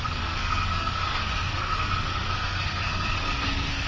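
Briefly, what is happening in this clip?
Antique motor-driven toy of Spirit of St. Louis aeroplanes circling a tower, whirring steadily over a low rumble.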